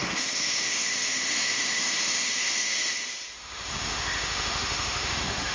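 Sawmill band saw cutting through a log: a steady high hiss and whine over a low, rhythmic engine thud. A little over two and a half seconds in, the cutting sound drops away and only the low, pulsing engine goes on.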